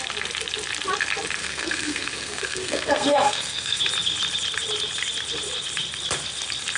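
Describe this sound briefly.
Panko-breaded silkworms frying in a pan of hot oil: steady sizzling and bubbling, with crackling pops.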